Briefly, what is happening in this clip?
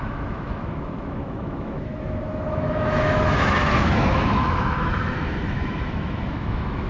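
Wind rumbling on the microphone beside a highway.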